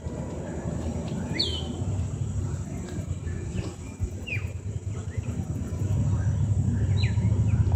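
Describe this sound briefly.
Outdoor night ambience: scattered short chirping calls, each a quick sweep in pitch, over a faint steady high whine.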